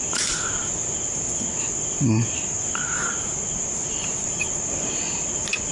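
Steady high-pitched trill of crickets, with a short murmur from a man about one and a half seconds in and a couple of faint clicks.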